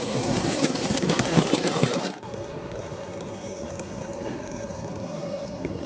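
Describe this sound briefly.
OO-gauge model railway locomotives running on the layout: a steady motor hum with the rush of wheels on the rails.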